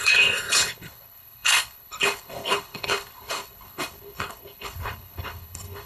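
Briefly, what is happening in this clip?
A ladle clicking and scraping against a pot as noodles and stew are stirred.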